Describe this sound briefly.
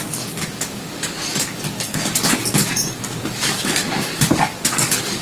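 Small dog play-fighting with a cat: faint short grunts and whimpers, with scattered clicks and scuffles of claws on a hardwood floor.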